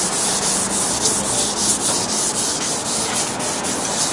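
80-grit sandpaper rubbed by hand back and forth along a yacht's metal propeller shaft: a steady scratchy sanding in quick, regular strokes, keying the shaft's surface so the coating will adhere.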